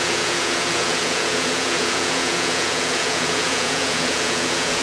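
Lasko 3733 20-inch box fan running on its high speed setting: a steady rush of air over a constant motor hum.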